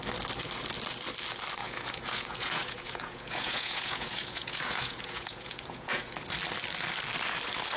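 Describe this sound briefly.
Plastic bubble wrap crinkling and rustling as it is handled and pulled off a rolled canvas, with scattered sharp clicks.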